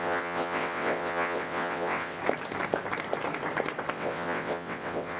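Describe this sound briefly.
Audience applauding: many people clapping at once.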